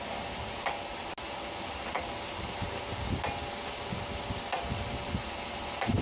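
Sharp clicks at a steady pace, about one every 1.3 seconds, five in all, over a steady hiss with a thin high whine.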